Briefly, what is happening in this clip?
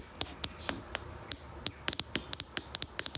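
Long fingernails tapping on a phone's touchscreen, as in typing a message.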